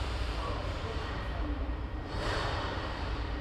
Kirkwall, Orkney Islands, UK - Stairs To Cargo Deck, Lerwick to Aberdeen Ferry, Kirkwall Stopover
Sailing from the Shetland Islands to Aberdeen, the ferry stops at Kirkwall on the Orkneys in the middle of the night. Standing at the top of the stairs down to the cargo deck.
Soundman OKMII/ Olympus LS11
Orkney, Scotland, United Kingdom, 24 August 2012, 00:30